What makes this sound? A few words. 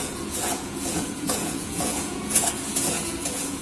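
spoon in pan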